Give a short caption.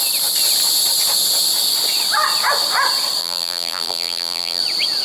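Steady high-pitched chorus of insects buzzing in the surrounding brush.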